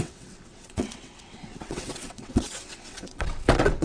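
Handling noise from a DeWalt 12V Xtreme cordless bandsaw being picked up: a few scattered knocks, then a louder, steady low rumbling and rustling about three and a half seconds in, as a hand grips the tool.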